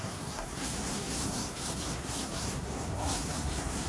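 Chalkboard duster rubbing across a chalkboard in repeated back-and-forth strokes, wiping off chalk.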